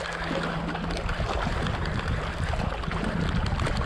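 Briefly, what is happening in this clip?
Small sea waves lapping and splashing against breakwater rocks.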